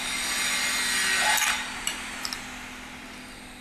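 A spoon mixing small mola carplet fish with spice paste and mustard oil in a ceramic bowl: a scraping, rubbing sound that fades about two seconds in, with a few light clicks.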